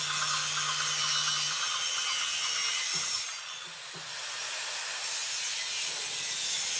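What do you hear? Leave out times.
Handheld circular saw running and cutting into a thick block of solid wood, its motor whine wavering in pitch as the blade bites.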